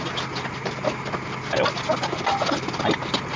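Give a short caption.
Handling noise of a rubber drive belt being worked by hand onto the pulleys under a riding mower: scattered short rustles and light knocks of belt against metal.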